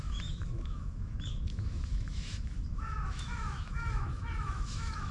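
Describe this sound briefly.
A bird calling outdoors.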